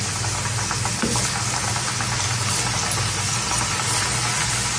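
Pieces of mashed-potato and starch dough deep-frying in hot oil, a steady sizzle with one light tick about a second in.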